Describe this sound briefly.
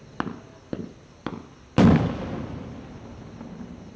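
Aerial firework shells going off.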